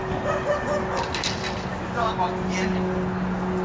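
A dog barking and yipping in short bursts, over a steady low hum.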